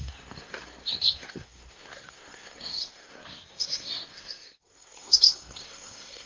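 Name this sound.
cricket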